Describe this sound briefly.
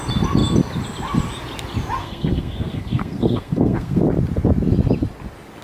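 Outdoor street ambience.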